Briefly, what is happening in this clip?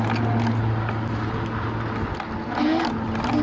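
Dualtron X2 electric scooter riding over rough, bumpy dirt and grass: a steady low hum runs under rattles and knocks from the bumps.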